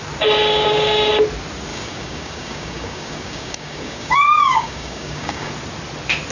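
Mobile phone's loudspeaker sounding one ringback tone about a second long as an outgoing call rings. A short tone that rises and falls follows a few seconds later.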